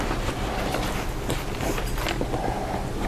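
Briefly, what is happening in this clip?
A few light clicks and handling noise from a backpack frame as its hold-open bar is worked onto the frame's pins.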